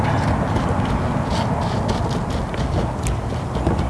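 Small pebbles clicking and shifting as hands spread gravel and press it down into a shallow terracotta saucer, a few faint clicks over a steady low rumble.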